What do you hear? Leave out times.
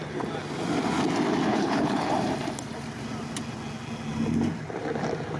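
Jeep Wrangler engine running at a low, steady pace as the Jeep descends an icy slope.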